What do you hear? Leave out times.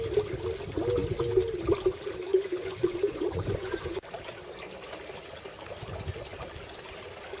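Small fountain jet in a koi pond splashing steadily into the water, a continuous bubbling trickle.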